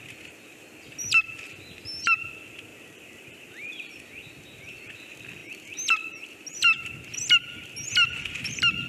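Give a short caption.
Lesser spotted eagles calling at the nest.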